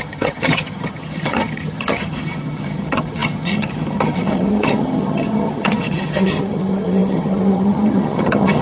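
Irregular clicks and light knocks from an old mandolin and its case being handled. A low steady hum builds up about halfway through.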